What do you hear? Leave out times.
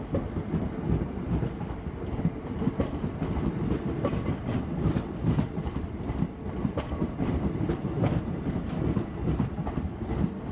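A diesel multiple unit runs with a steady low rumble.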